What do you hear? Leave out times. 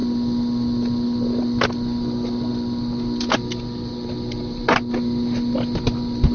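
Steady electrical mains hum, with a handful of sharp, small clicks and taps from plastic servo arms and 3D-printed robot parts being handled and pressed together.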